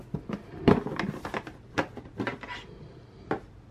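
Hands opening the black metal tin case of a BaBylissPRO trimmer: several light knocks and clicks as the lid is worked off and the case is handled.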